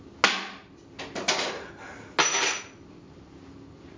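A few sharp, irregularly spaced knocks or clacks. The loudest comes about two and a half seconds in and carries a brief metallic ring.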